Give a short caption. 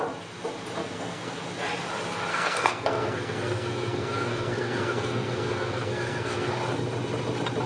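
A restored 100 lb drop hammer running under power: its belt-driven overhead drum and pulleys, turned by a 1.5 hp Dayton electric motor, give a steady mechanical hum, broken by a few sharp knocks as the ram comes down onto a wooden block on the die.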